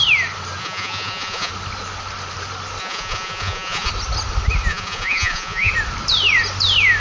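Outdoor nature ambience: birds calling in short chirps and several quick falling whistles, over a steady low rumble of running water that surges about halfway through.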